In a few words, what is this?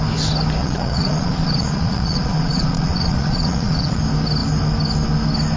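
cricket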